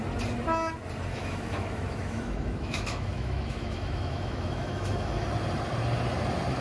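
Heavy diesel machinery of a Cat mining shovel and haul truck running steadily, with one short horn toot about a second in.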